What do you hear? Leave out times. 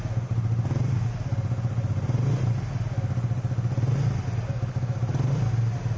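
Honda RS150's 150 cc single-cylinder four-stroke engine idling steadily through an aftermarket SCK Racing 32 mm exhaust, with a light clatter now and then. The engine and ECU are otherwise stock.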